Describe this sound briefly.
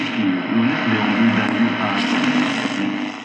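Grundig 3160 valve radio's loudspeaker receiving a weak long-wave station buried in static and hiss.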